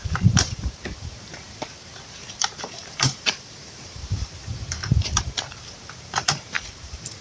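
7.62×39 cartridges being pressed one at a time into a rifle magazine: a handful of sharp metallic clicks at irregular intervals, with a few soft handling knocks.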